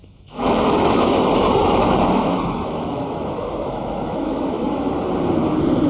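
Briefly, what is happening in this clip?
A car drives up.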